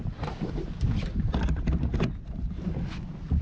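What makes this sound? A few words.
boat wind noise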